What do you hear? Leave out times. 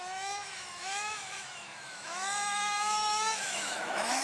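Reely Overheater RC monster truck's small nitro engine revving in repeated bursts, the pitch climbing with each blip of throttle.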